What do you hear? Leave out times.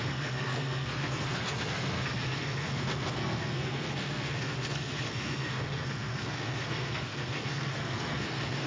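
Engine of a small patrol boat running steadily at a constant pitch, heard from on board, under a steady rushing hiss.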